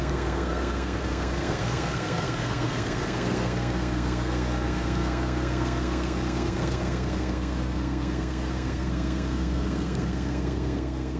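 Car driving, heard from inside the cabin: a steady drone of engine and road noise that begins to fade out at the very end.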